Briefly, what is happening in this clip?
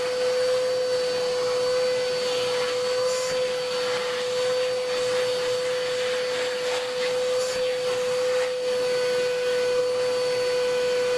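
Vacuum cleaner running steadily with a constant hum, its hose nozzle held against and drawn over a dog's short coat.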